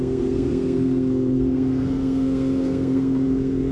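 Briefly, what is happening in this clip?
Sea-Doo GTX Limited 300 jet ski's supercharged three-cylinder engine running under way at a steady cruise, over the rush of water along the hull.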